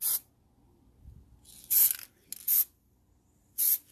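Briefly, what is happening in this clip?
Aerosol can of marbling spray paint giving four short, quick bursts of hiss.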